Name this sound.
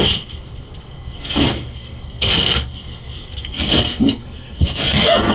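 handling noises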